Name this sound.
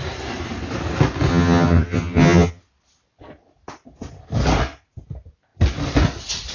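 scissors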